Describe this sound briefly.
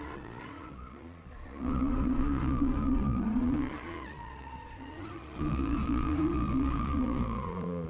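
Drift car's engine revving up and down over and over while the tyres skid on asphalt as it slides around a cone.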